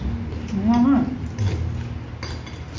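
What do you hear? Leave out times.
Metal spoons clinking and scraping against ceramic bowls of fruit and ice, in a string of separate sharp clinks.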